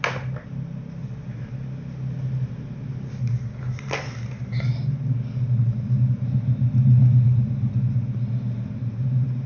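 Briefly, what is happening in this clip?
Plastic balls rolling round the circular tracks of a three-tier plastic cat track toy, a continuous rumble that swells and fades as the cat bats them along.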